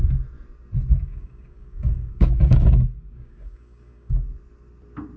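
Dull thumps and knocks, with a couple of sharp metallic clicks in the loudest cluster about halfway through: metal tools being handled while a dial indicator is set up on an open differential to check ring-and-pinion backlash.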